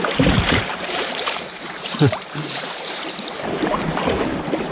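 Choppy sea water hissing and splashing against a sea kayak's hull, with a few small slaps of water.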